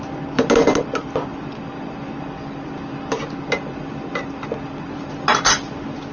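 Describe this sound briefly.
Metal utensils stirring pork pieces in sauce in a metal wok: light scattered taps and scrapes against the pan.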